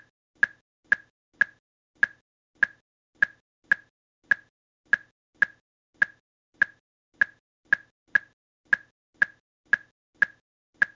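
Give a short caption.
Simulated patient monitor's heartbeat beep in the DART Sim app.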